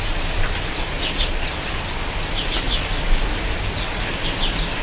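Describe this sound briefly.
Steady light rain, with birds chirping.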